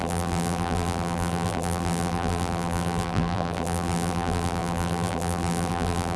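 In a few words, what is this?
ambient noise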